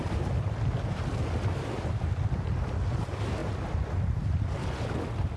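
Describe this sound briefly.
Small wind-driven waves breaking and washing up a sandy lake shore in repeated surges, under a steady gusty wind that rumbles on the microphone.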